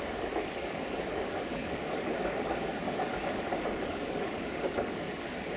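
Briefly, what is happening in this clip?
Train passing out of sight.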